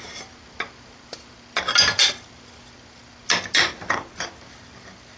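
Speed square being handled against a tape-wrapped pipe in a steel bench vise: a short scrape, a couple of light clicks, then two clusters of sharp clinks and knocks, about one and a half seconds in and again from about three to four seconds in, as the square is turned round and set back down.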